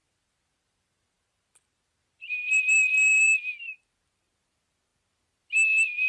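Small plastic toy whistle in a golden retriever's mouth, sounding as the dog breathes out through it: two long, steady high notes, each about a second and a half, nearly two seconds apart.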